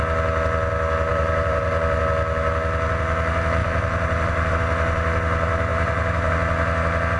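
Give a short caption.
Ultralight aircraft's engine and propeller droning steadily in cruise flight.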